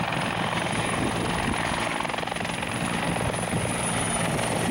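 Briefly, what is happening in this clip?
Military helicopters flying low past, one after another. First comes an AH-64 Apache's rotor and turbine noise.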